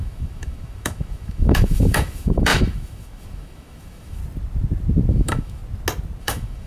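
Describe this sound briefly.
Hammer driving nails into a wooden board.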